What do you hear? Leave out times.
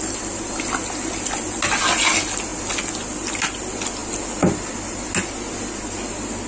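A steel spoon stirring raw chicken pieces through a wet yogurt-and-spice marinade in a plastic bowl: soft wet squelching.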